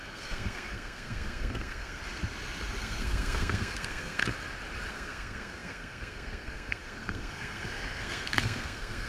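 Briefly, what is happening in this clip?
Whitewater rapids rushing around a kayak, with scattered sharp splashes.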